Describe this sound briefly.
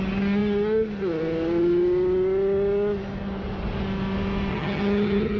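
Single-cylinder two-stroke Tomos moped engine running hard at high revs. Its pitch climbs slowly and drops sharply several times, as the rider changes gear or backs off the throttle.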